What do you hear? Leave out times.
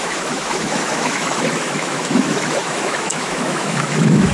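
Trout stream's running water, a steady rushing hiss.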